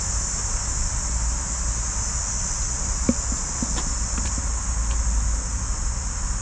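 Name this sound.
insects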